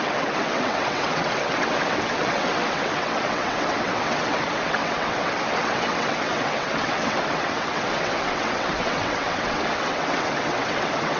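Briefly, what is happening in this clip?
Flowing water rushing steadily, like a stream or a channel pouring over a drop.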